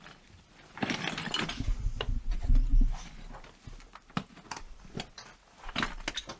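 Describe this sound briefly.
Scuffing and crunching over loose rubble and broken plaster in a narrow stone passage: scattered clicks and crunches.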